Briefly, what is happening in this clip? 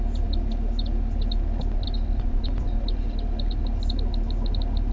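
Cockatiel chicks giving their food-begging calls in the nest box: a fast, rhythmic run of high pulses that keeps going, over a steady electrical hum.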